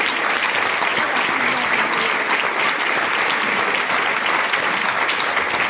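Audience applauding steadily, a dense, even clatter of many hands clapping.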